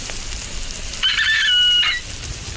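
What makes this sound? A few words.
rooster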